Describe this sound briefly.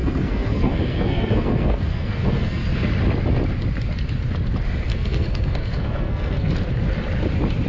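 Wind buffeting the microphone of a camera riding on a mountain bike, a steady low rumble with the noise of the tyres on the dirt trail.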